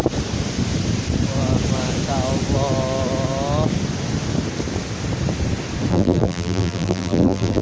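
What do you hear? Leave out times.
Wind buffeting the microphone, with ocean waves breaking on the shore underneath.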